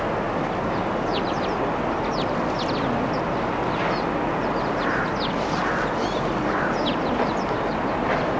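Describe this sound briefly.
A flock of small birds chirping busily.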